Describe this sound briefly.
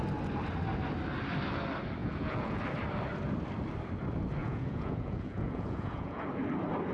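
Jet noise from US Navy Blue Angels McDonnell Douglas F/A-18C Hornets, each with twin GE F404 turbofans, flying past in display: a loud, continuous rush.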